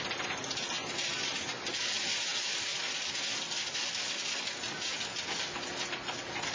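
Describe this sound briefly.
Viper VT-40Ax2000 CNC machine cutting metal under its 50-horsepower spindle.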